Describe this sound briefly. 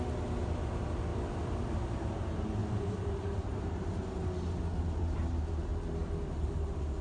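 Rear-engined Daimler Fleetline double-decker bus on the move, heard from inside the lower deck: a steady low engine drone whose note shifts as the bus changes speed.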